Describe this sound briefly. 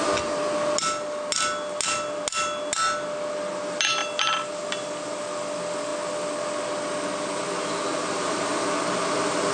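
Hand hammer striking red-hot wrought iron on an anvil while forge-welding a cleft joint: scattered single blows.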